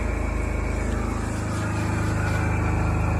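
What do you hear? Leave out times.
Portable generator engine running steadily, a low even hum, heard from inside the truck's box body where it powers the radio station.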